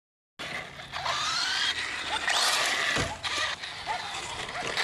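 Arrma Outcast 6S RC truck's brushless motor whining in quick rising revs as the truck is driven hard, with a heavy thump about three seconds in. The sound cuts in about half a second in.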